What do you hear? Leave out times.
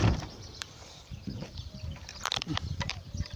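Livestock bleating.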